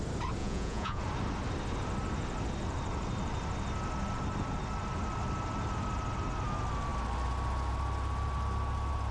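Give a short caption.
Light single-engine propeller plane's engine and rushing wind noise through the landing.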